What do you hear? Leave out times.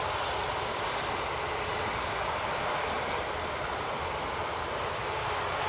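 Airbus A350's Rolls-Royce Trent XWB jet engines running as the airliner rolls along the runway: a steady jet rush with a faint whine.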